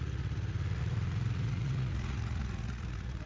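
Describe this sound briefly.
Honda Rebel 1100's parallel-twin engine through its stock exhaust, revving up and dropping back several times as the bike accelerates and slows.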